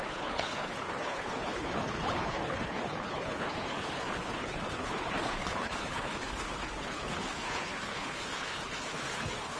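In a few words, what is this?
sea waves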